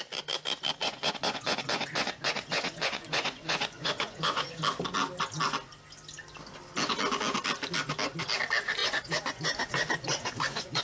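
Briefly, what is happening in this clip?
Striped Raphael catfish (Platydoras costatus) croaking.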